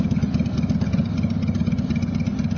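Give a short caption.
A steady low drone, like an engine idling, that holds at an even level with no breaks.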